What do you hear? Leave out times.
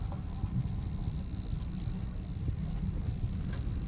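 Outboard boat motor running with wind buffeting the microphone: a steady low rumble.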